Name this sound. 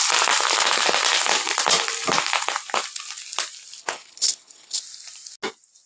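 sizzling oil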